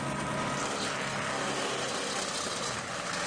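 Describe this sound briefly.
Tractor-mounted Kraffter forestry mulcher running off the tractor's drive, its rotor grinding through brush, branches and soil over the steady drone of the tractor engine. The pitch of the running machinery steps up or down several times.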